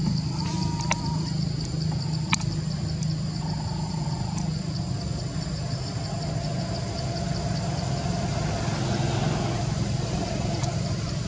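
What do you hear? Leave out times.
Steady outdoor ambience: a continuous low engine-like rumble under an unbroken high-pitched insect drone.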